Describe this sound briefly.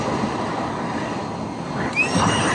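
Milwaukee M12 compact cordless blower running, blasting air into a campfire with a steady rush.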